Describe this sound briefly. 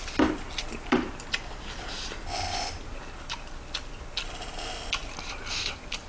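Metal chopsticks and spoon clicking against a bowl and a yellow metal pot.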